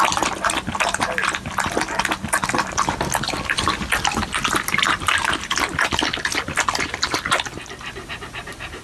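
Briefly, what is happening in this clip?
Pembroke Welsh Corgi lapping chicken broth from a bowl.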